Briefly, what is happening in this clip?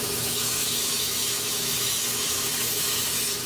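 Power grinder running with a dust collector, grinding dried fiberglass off a wooden longbow tenon to trim it even.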